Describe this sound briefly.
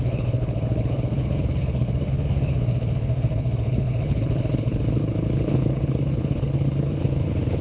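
Sport motorcycle engine running steadily under way, heard from the rider's seat, with a constant low engine note and road and wind noise over it.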